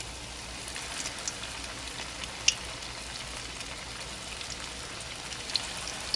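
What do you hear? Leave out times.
Panko-breaded lane snapper fillets frying in hot oil in a skillet.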